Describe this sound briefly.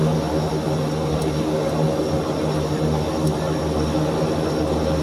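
Antonov An-26's twin turboprop engines and propellers running steadily: an even, low propeller drone with a stack of humming tones that holds the same pitch throughout.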